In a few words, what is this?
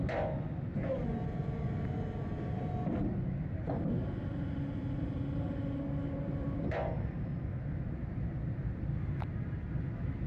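road blocker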